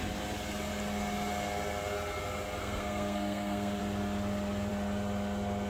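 Houseboat engine running steadily while the boat is under way, an even hum.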